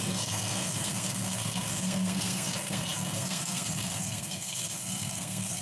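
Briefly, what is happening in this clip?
Kitchen faucet running while rice is rinsed by hand in a bowl of water.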